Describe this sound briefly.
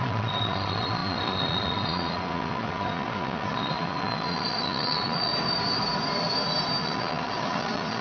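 Electric commuter train running slowly over a curve.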